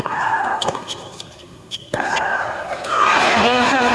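Tennis racket strikes the ball just after the start, followed by a player's shriek. A second racket hit about two seconds in comes with a longer, falling shriek. After that the crowd cheers and applauds loudly.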